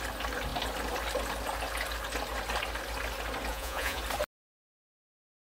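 Water trickling and gurgling faintly through a home-made no-drill aquarium overflow box, with many small drips and a low hum underneath; it cuts off suddenly about four seconds in.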